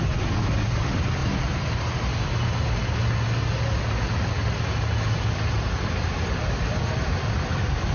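Tiered fountain's water falling and splashing into its basin: a steady rushing noise, with a low hum underneath.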